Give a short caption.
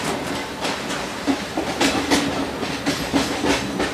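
DC electric multiple unit (EMU) local train running, heard from inside the coach: wheels clattering over rail joints and yard points with a steady hum beneath.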